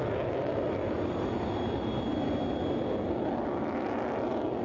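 Avro Vulcan bomber's four Rolls-Royce Olympus turbojets at display power, a loud, steady jet roar: the Vulcan's engine howl.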